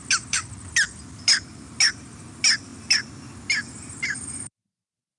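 Recorded green heron calls: a series of about a dozen sharp, downward-slurred squawks, roughly two a second, over low background noise. The recording cuts off suddenly about four and a half seconds in.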